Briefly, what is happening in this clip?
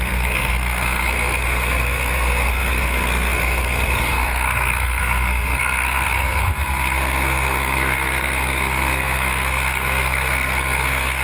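Simonini two-stroke paramotor engine and propeller running steadily in flight, heard up close from the pilot's harness.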